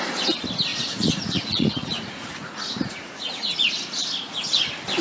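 House sparrows in the yard trees chirping: a busy, fairly faint chatter of many short, quick chirps.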